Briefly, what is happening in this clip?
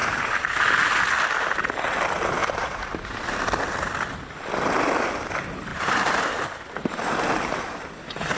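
Skis scraping and sliding over hard-packed, chopped-up piste snow.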